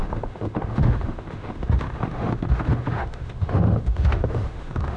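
Footsteps crunching through snow on a wooden deck and steps, with a few heavier thumps among them.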